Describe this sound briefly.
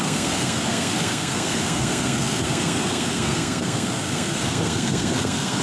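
Burst water-supply pipeline gushing a tall fountain of muddy water under high pressure, a steady, loud rushing of water that does not let up.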